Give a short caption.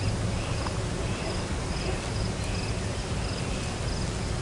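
Crickets chirping in a steady, evenly pulsed high trill over a faint low rumble of background noise.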